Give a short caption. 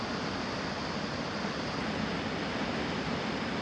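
Floodwater rushing through rapids: a loud, steady rush of churning whitewater from a river in flood.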